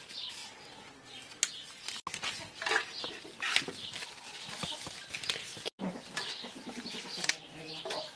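Lemon leaves rustling and crackling as they are torn off their stems and dropped into a blender jar, with many short crisp strokes, while birds call in the background.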